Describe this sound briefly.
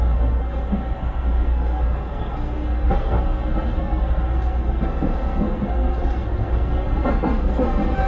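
JR West 221 series electric train heard from inside the car while running between stations: a steady low rumble.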